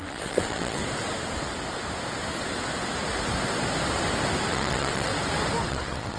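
Ocean surf: a wave swells in and washes up along the shore, building over a few seconds and easing off near the end.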